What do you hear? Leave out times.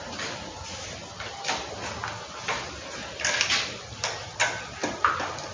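Oil sizzling around black-eyed pea fritters (akara) frying in a pan: a steady hiss broken by scattered pops and crackles, over a low steady hum.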